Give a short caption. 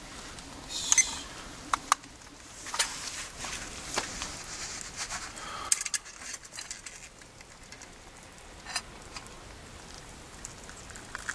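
A small wood fire crackling, with scattered clinks and knocks as a stainless steel pot and its lid are handled.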